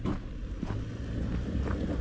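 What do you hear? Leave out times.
Toyota Fortuner SUV's engine running steadily at low revs as it crawls up a rocky dirt trail, with a few scattered clicks and knocks.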